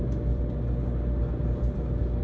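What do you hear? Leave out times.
Steady low hum of running commercial tumble dryers, with a few brief clicks over it.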